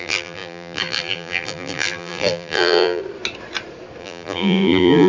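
Plastic serving tongs clicking and clattering against a stainless slow-cooker insert and a plate, in a run of sharp irregular clicks, the loudest about halfway through. Near the end comes a short rising squeak.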